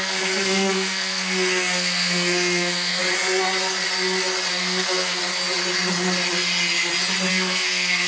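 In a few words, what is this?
orbital sander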